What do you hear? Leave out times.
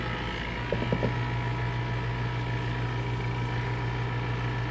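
Vacuum pump of a valve-body vacuum tester running with a steady low hum.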